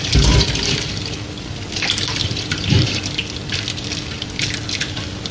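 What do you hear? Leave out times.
Broth poured from a saucepan through a wire-mesh strainer into a stockpot: faint splashing and dripping, with a couple of soft thuds as solids drop into the sieve.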